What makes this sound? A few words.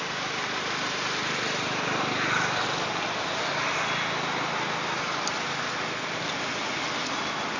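ambient noise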